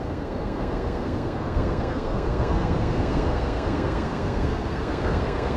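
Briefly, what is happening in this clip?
Sea surf washing around rocks with wind buffeting the microphone: a steady, low rush with no distinct strikes.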